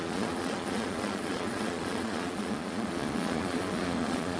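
Multi-blade gang saw cutting a marble block under a water spray: a loud, steady machine noise mixed with the splash of falling cooling water.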